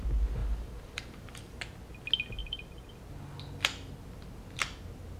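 White wireless earbuds handled in the fingers, giving small sharp plastic clicks, the two loudest in the second half. About two seconds in, the earbuds play a quick run of high chirping beeps at two pitches, the alert that someone is looking for them.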